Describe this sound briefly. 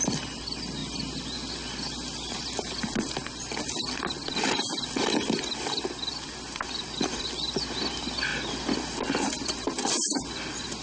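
Crickets chirping in a steady, evenly pulsed rhythm.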